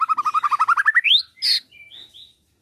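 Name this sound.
songbird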